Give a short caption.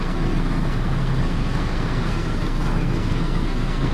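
Heavy rain drumming on a car, heard from inside the cabin over a steady low rumble of the car and traffic on the wet road.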